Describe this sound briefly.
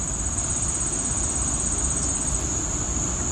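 Steady high-pitched insect chorus, a continuous even buzz.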